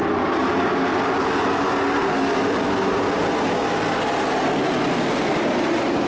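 Engines of a pack of dirt-track racing trucks running together as they circle the oval, a steady, continuous engine sound.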